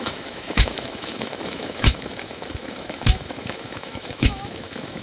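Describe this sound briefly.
Steady chopping.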